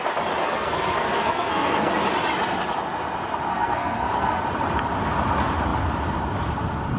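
LHB passenger coaches of an express train running past at about 90 km/h: a loud, steady rush of steel wheels on the rails with a low rumble and a steady high hum through it.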